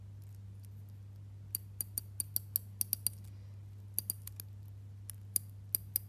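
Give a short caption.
Unidirectional dive bezel of an Invicta Pro Diver 8926OB watch being turned, giving several runs of rapid, sharp ratchet clicks. Later come irregular metal clicks and rattles from the stainless steel bracelet as the watch goes onto the wrist.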